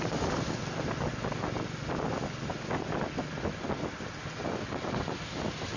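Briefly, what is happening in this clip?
Ride in a motor vehicle along a road: a steady engine hum under wind buffeting the microphone in irregular gusts.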